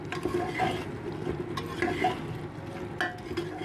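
Steel ladle stirring mutton and masala in a pressure cooker, scraping and giving a few sharp knocks against the pot, over the steady sizzle of the masala frying (the bhuna stage).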